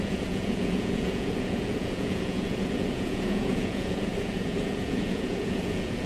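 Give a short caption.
Steady mechanical hum with a few low, even tones, like a running fan.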